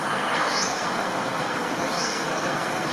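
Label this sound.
outdoor ambience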